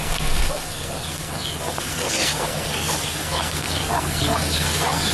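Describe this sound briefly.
Chickens calling.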